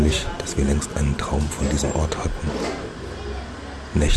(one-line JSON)
{"date": "2008-01-09 13:22:00", "description": "monate lang brannte hier nach einbruch der dunkelheit hinter vorhängen ein rotes licht. seit einigen wochen bleibt das fenster dunkel.", "latitude": "52.49", "longitude": "13.42", "altitude": "45", "timezone": "Europe/Berlin"}